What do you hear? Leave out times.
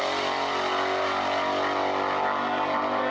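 Boosted drag-racing Chevy S-10 Blazer launching hard and pulling down the strip at full throttle. The engine note climbs in pitch, drops at each gear change and climbs again.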